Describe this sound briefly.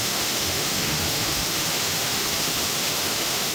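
Heavy hail pelting pavement and a car, a dense, steady rush of noise with no let-up.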